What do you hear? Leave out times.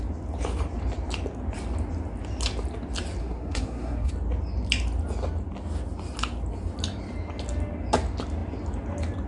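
Close-up eating by hand: chewing with frequent short wet mouth clicks and smacks at irregular intervals, and fingers squishing rice and chicken curry on a steel plate while pulling meat from chicken bones. A steady low hum runs underneath.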